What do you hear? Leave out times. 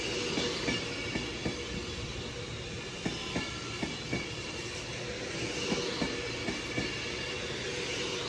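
An Avanti West Coast Class 390 Pendolino electric train passes slowly along the platform.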